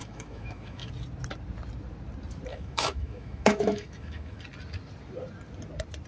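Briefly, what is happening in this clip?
A tabby cat crunching dry kibble: a scatter of small crisp clicks.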